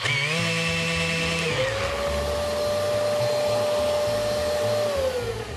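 A Festool round-pad sander is started and its Bluetooth-paired Festool dust extractor switches on with it. The motor whine rises and settles about one and a half seconds in, runs steadily, then drops in pitch as the motors wind down near the end.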